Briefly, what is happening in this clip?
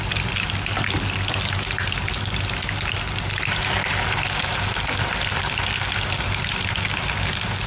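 Lotus root patties shallow-frying in oil in a nonstick frying pan: a steady sizzle with many small crackles and pops.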